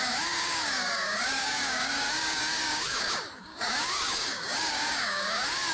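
Motors and propellers of a GEPRC CineLog 35 cinewhoop drone whining in flight, heard from its onboard camera, the pitch rising and falling with the throttle. A little under three and a half seconds in, the whine drops away for about half a second as the throttle is cut, then comes back.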